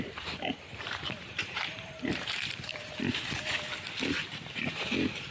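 A black-and-white belted Hampshire pig giving short, low grunts, roughly once a second.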